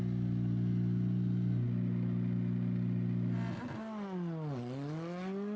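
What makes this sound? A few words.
rally car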